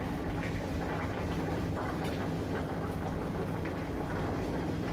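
Soup heating in a large aluminium pot under a heap of chopped ugu leaves, giving faint irregular ticks and pops over a steady low hum.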